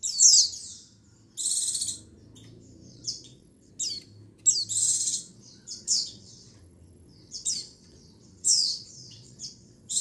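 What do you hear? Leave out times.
Female white-eye (pleci) calling.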